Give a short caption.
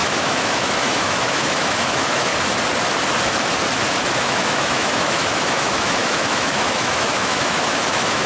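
A small waterfall of a mountain stream running over rocks: a steady rushing of water, mostly hiss with little low rumble, unchanging throughout.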